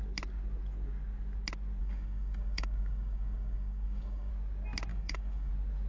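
Computer mouse button clicking: three single clicks spaced a second or so apart, then a quick double click about four and a half seconds in, the double click opening a program. A steady low hum runs underneath.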